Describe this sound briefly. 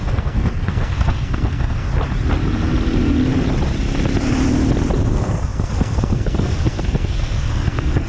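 AJP PR7 adventure motorcycle's single-cylinder engine running under way on a rough dirt track, its revs rising and falling, under heavy wind buffeting on the microphone.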